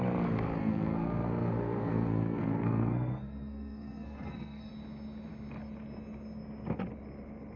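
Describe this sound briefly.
EGO SNT2100 cordless single-stage snow blower running at full speed through heavy wet snow: a steady electric motor hum with a thin high whine.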